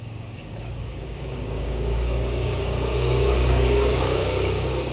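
Low rumble of a motor vehicle's engine, growing louder over the first two seconds and then holding steady.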